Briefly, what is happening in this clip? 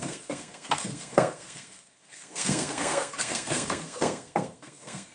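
English bulldog biting and tearing at a cardboard shipping box: irregular bursts of cardboard ripping, scraping and crumpling, mixed with noises from the dog itself.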